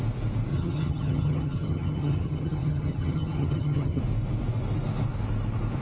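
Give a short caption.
MiG-29 jet cockpit noise: a steady low rumble of engine and airflow.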